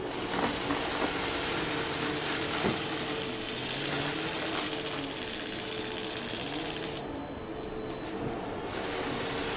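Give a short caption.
Upright vacuum cleaner running on carpet: a steady motor hum under a loud rush of suction air that swells and fades as it is pushed back and forth. It is picking up a pile of loose debris.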